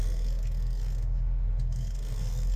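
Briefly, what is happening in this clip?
Fishing boat's engine running steadily underway, a constant low drone.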